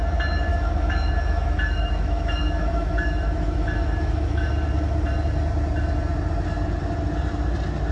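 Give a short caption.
Freight train rolling past on the rails: a steady low rumble with a steady tone riding over it and a few sharp clicks.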